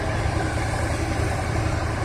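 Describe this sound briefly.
Heavy machinery engine running steadily with a low drone.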